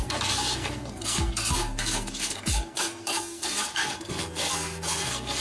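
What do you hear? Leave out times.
Metal ladle stirring a watery tomato-and-mushroom pulao base in an aluminium pot, with repeated irregular scrapes and knocks of the ladle against the pot.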